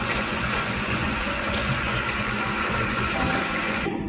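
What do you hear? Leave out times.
Asparagus, zucchini and tofu sizzling and steaming in a hot pan as they are turned with tongs.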